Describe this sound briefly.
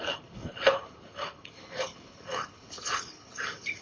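A string of light, irregular clicks and taps from hands working at a kitchen counter during food preparation.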